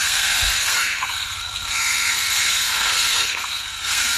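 Steady mechanical rattling that eases off briefly twice, once a little after a second in and again near the end.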